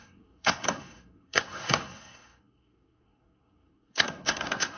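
Delco 29MT starter solenoid clacking in quick bursts as it is energized on the bench: two groups of sharp clicks early on, a short pause, then a fast run of clacks near the end. The solenoid is failing internally and only intermittently makes the electrical connection to the motor.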